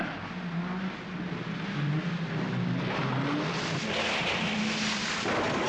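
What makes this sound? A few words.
car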